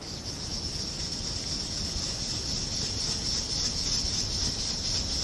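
Round ink blending brush swirled over cardstock: a steady, scratchy hiss of bristles rubbing on paper as ink is blended on.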